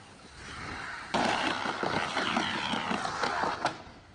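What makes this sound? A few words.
skateboard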